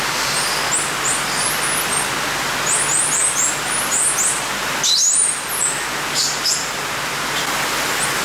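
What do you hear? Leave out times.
Steady outdoor rushing noise.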